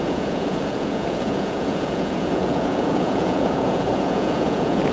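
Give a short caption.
Steady road and tyre noise with engine hum inside the cabin of a moving car, with a few faint ticks scattered through.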